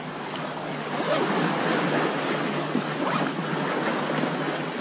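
Waves washing against a rocky shore, a steady rushing that swells a little about a second in.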